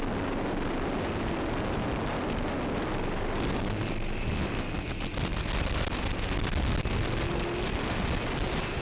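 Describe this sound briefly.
FPV quadcopter's brushless motors and propellers, picked up by the onboard camera microphone: a loud buzzing whine whose pitch rises and falls with the throttle, over heavy wind rush.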